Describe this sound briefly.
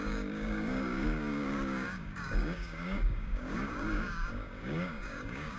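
Honda CRF250 four-stroke single-cylinder motocross engine revving up and falling back again and again as the dirt bike is ridden hard round a track, with wind rumble on the microphone and occasional knocks from the bumpy ground.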